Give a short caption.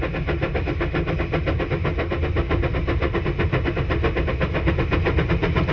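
South African Class NGG11 narrow-gauge Garratt steam locomotive working towards the camera under steam, its exhaust beating in a quick, steady rhythm that grows steadily louder as it approaches.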